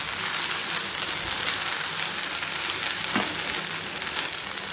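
Agathi keerai dosa frying in oil on a hot nonstick dosa tawa, a steady sizzle, with two faint taps about one and a half seconds in and near three and a half seconds.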